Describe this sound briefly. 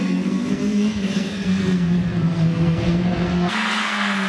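Renault Clio race cars' engines revving hard through a slalom, the pitch climbing and dropping over and over as the drivers accelerate and lift between cones. Several runs are cut together.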